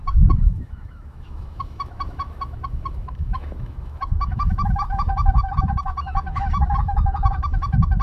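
Snow goose calls: quick, repeated high yelping notes, sparse at first and then many overlapping from about halfway through. A low rumble of wind on the microphone runs underneath.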